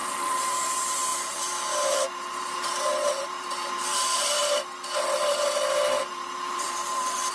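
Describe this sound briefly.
Wood lathe running with a steady whine while a bowl gouge cuts dense mesquite in bulk removal passes. The scraping hiss of the cut swells and drops with each pass.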